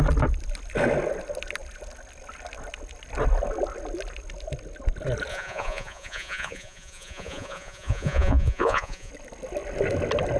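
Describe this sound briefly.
Muffled underwater sound from a camera held below the surface: water movement with a steady hum and a few sharp, loud bumps.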